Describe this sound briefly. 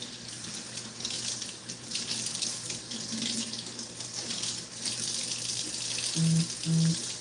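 Kitchen faucet running steadily into a sink.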